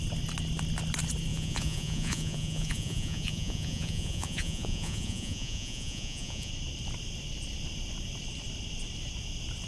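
Steady chorus of crickets and other insects chirring, with scattered small clicks and ticks. A faint low hum runs under it through the first half.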